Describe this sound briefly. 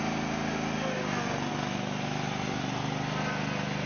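Craftsman GT5000 lawn tractor's 22 hp Briggs & Stratton ELS V-twin engine running as the tractor is driven.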